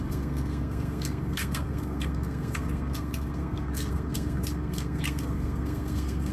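Steady low hum of a moving train carriage, with scattered short clicks and smacks of people eating rice and curry by hand from steel plates.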